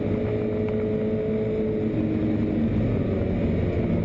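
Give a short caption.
Porsche 924 race car's four-cylinder engine heard from inside the cockpit under racing load. The revs climb and drop repeatedly through gear changes and braking.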